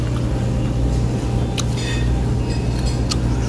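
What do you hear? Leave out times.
Utensils lightly clinking against a ceramic soup bowl a few times while noodles are lifted from the broth.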